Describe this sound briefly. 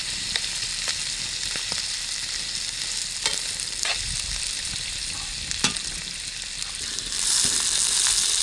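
Meat frying in a pan, sizzling steadily.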